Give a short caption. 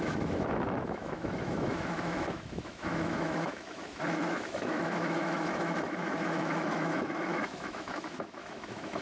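Summer bobsled running down its stainless-steel trough.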